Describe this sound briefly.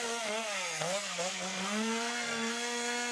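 Two-stroke carving chainsaw running at high revs while cutting into wood.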